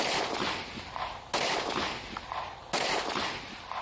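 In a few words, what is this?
pistol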